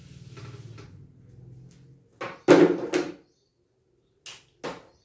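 A few sudden knocks and bumps, like objects being handled or a door. The loudest cluster comes about two and a half seconds in, with two short, quieter knocks near the end and a faint low hum before them.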